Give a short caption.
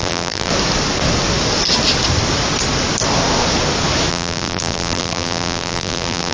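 Small metal magnets clicking sharply as they snap onto each other while being fitted together by hand, about a dozen faint clicks at uneven intervals.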